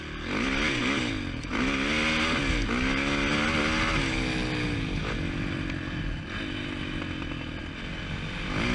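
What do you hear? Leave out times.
2007 Honda TRX450R quad's single-cylinder four-stroke engine accelerating hard, its pitch rising and falling as it revs up through the gears, with wind noise on the microphone.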